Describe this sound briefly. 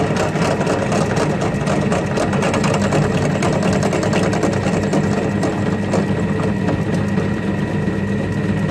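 Bench drill press motor running steadily with a constant high whine while drilling into scrap wood.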